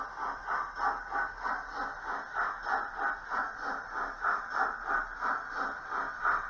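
Model steam locomotive's sound unit playing a steady rhythm of steam chuffs, about three a second, as the engine moves slowly into the station.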